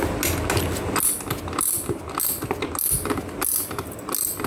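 Hand socket ratchet with a 14 mm socket clicking in short repeated bursts, a little under two a second, as it is worked back and forth to loosen the clamp nut of a bicycle saddle.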